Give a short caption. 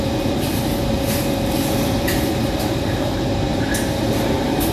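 Kawasaki C151 metro train running at speed, heard from inside a car over its traction motor: a steady motor whine with some rising tones over the rolling noise.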